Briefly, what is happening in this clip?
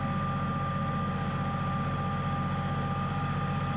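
Farm tractor engine running steadily under load while pulling a three-point mounted moldboard plow through the soil, with a constant high whine riding over the engine note.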